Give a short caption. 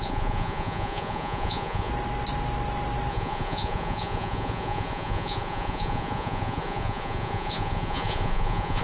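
Computer mouse clicking now and then, about a dozen single clicks at uneven intervals, over a faint steady electrical hum.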